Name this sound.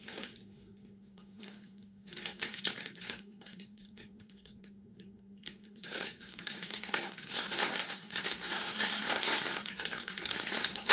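rustling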